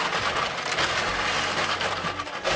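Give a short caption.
A large batch of cockles being rubbed and stirred together by hand in a bowl, their shells clattering and scraping against one another in a dense, continuous rattle. This is washing the cockles after their salt-water soak.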